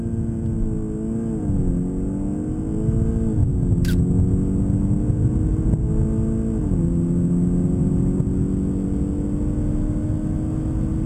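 VW Golf R Cabriolet's 2.0-litre turbocharged four-cylinder TSI engine pulling hard at full-throttle kickdown, its note climbing and dropping back at upshifts about one and a half and six and a half seconds in. A brief high rising chirp about four seconds in.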